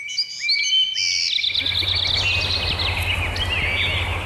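Several birds chirping and calling in quick whistled notes, some rising and some falling, over a low steady hum that comes in after about a second.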